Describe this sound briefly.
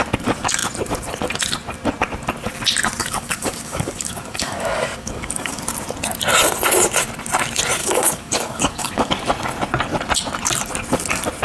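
A person eating raw marinated shrimp: wet chewing and biting with crunching, a steady run of small clicks and a few louder bursts of bites.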